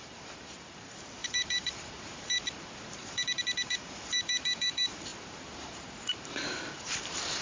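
Garrett Pro-Pointer pinpointer beeping in short, high bursts as its tip is worked into the hole over a buried metal target; the beeps come in quick runs, signalling a strong, clear detection.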